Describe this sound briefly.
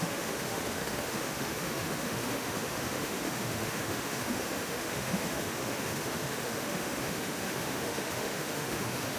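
Clear mountain stream rushing over boulders and stones in shallow rapids: a steady, unbroken rush of water.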